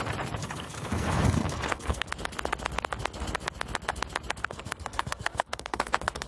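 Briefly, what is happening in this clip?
Mountain bike riding down a rough dirt and gravel track: a fast, irregular clatter of the bike rattling over the ground.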